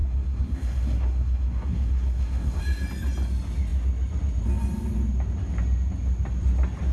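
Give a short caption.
Diesel freight locomotive's multi-tone air horn sounding the grade-crossing signal, long, long, short, long, over the steady deep rumble of the diesel engines; the last long blast is the loudest as the locomotives pass. After it, the freight cars roll by with their wheels clicking over the rail joints.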